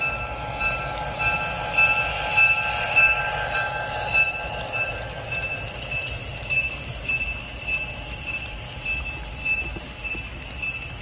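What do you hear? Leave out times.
HO scale model freight train running along the layout: a steady mechanical whine with several held pitches, pulsing in an even rhythm, over a low rumble.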